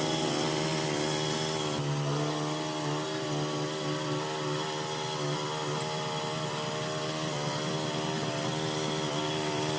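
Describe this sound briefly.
Small petrol engine of a mini tiller (rotary cultivator) running under load, its pitch wavering as the tines churn through wet sand-and-cement mix.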